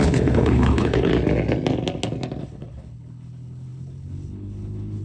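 A car's engine revving loudly with a rapid string of sharp exhaust crackles and pops, fading out about three seconds in. After that a quieter engine runs with a steady, low note that swells slightly.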